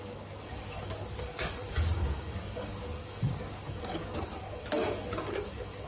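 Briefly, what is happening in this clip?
A few sharp knocks and clicks from kitchen things being handled on a counter.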